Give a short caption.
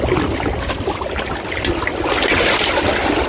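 Wind buffeting the microphone over sea water lapping against rock.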